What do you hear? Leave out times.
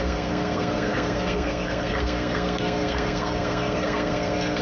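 Steady trickle of water over a constant low hum, with a couple of faint clicks.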